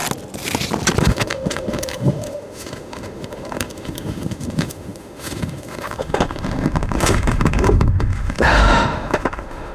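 Coleman camping cot being set up by hand: its metal frame clicks and knocks and its fabric rustles and scrapes, with one loud thump near the end.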